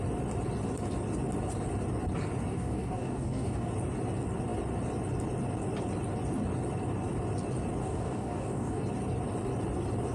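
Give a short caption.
Towboat engine running steadily at low speed during a slow side tow, an even drone with a faint high whine above it.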